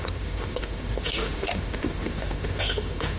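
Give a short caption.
Great Dane chewing a piece of stroopwafel, with scattered short smacks and clicks of its jaws.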